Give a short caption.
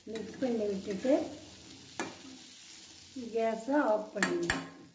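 A spoon stirring black chickpeas and grated coconut in an iron kadai: two stretches of scraping against the pan.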